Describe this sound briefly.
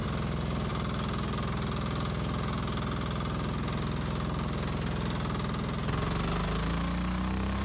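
Diesel engine of a 1969 Sears Suburban 12 garden tractor running loud and steady through a large turbo muffler.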